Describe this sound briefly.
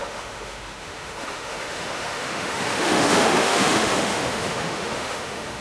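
Ocean waves breaking on a beach.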